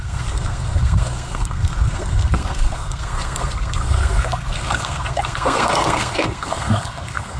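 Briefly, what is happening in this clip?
Irregular knocks and handling noises of a plastic bucket and fishing line in a wooden outrigger canoe, over a steady background of water.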